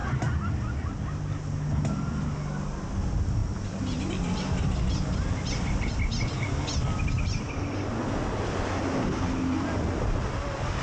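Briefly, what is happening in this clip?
Churning white water of a river rapids ride rushing past and splashing against the round raft, with a steady low rumble underneath.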